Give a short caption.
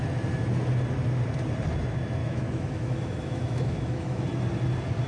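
Heavy diesel machinery running steadily at high load: a concrete mixer truck turning its drum to discharge, together with a concrete pump, while wet concrete pours down the chute onto the pump hopper's grate.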